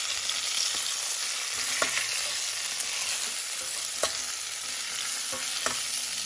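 Marinated chicken wings sizzling in hot oil in a stainless steel pot as a utensil stirs them, with several sharp clacks of the utensil against the pot.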